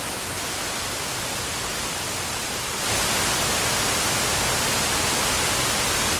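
Forest stream rushing over rocks: a steady hiss of running water that turns louder and closer about three seconds in, then drops back abruptly near the end.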